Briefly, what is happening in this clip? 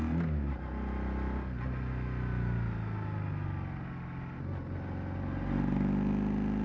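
BMW R1100R's air- and oil-cooled boxer twin engine running under load while riding, picked up by a microphone under the seat. The engine note climbs and falls repeatedly as the throttle is opened and closed, with a few brief drops in between.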